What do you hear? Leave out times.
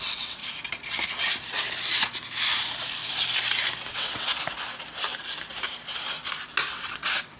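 Card stock being folded by hand along its score lines: paper rubbing and crinkling, with scattered sharp crackles and a louder snap late on.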